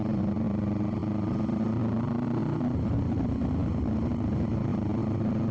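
Sport motorcycle's engine running steadily at cruising speed, heard from the rider's own bike.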